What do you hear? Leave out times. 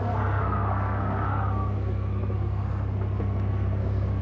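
A steady engine drone, even and unchanging, like that heard inside a travelling vehicle's cabin.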